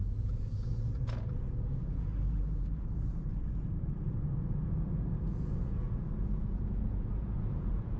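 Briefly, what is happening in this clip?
A 2015 Mercedes-Benz GLA250 being driven: its 2.0-litre turbocharged inline-four petrol engine and tyre and road noise make a steady low rumble, with the engine tone shifting slowly and a few faint light ticks over it.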